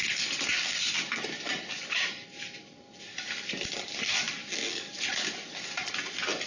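Inflated latex modelling balloon (160 size) rubbing and squeaking under the fingers as it is twisted and handled: a string of short, scratchy squeaks, with a brief lull about two and a half seconds in.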